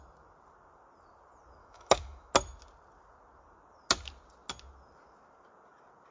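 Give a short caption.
Small hatchet chopping into a thin upright wooden pole: sharp strikes in quick runs of two to five, with short pauses between the runs, over a steady faint background hiss.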